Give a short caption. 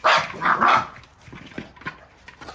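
Boston terrier barking in excited outbursts while playing with a Jolly Egg.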